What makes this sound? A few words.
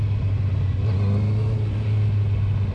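motorcycle engine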